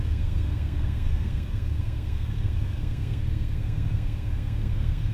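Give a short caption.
Steady low rumble of a moving road vehicle heard from inside the cabin: engine and road noise while driving.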